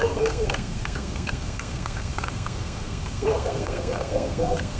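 Cats eating dry food: kibble crunching in quick, irregular clicks. A cat meows briefly just after the start and again with a longer, wavering meow in the second half.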